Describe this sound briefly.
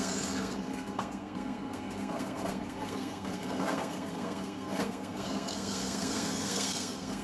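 Bench drill press motor running with a steady hum while its bit bores holes through a merbau hardwood upright.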